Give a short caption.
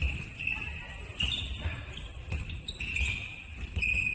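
Basketball play on an indoor court.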